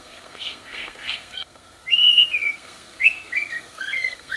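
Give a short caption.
Chinese hwamei (wambi) singing loudly: fast runs of repeated whistled notes in three long phrases, with short pauses between them.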